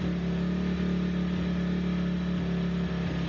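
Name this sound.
motorcycle engine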